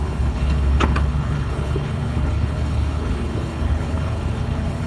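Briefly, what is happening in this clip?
A low steady hum carries under a few light clicks as a screwdriver works the plastic fasteners of the wheel-well liner.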